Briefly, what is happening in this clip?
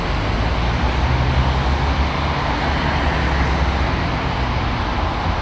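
Stationary double-decker bus idling: a steady low engine rumble under an even hiss.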